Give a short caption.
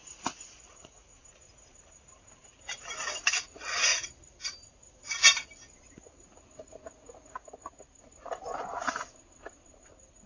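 Steady high-pitched insect chorus.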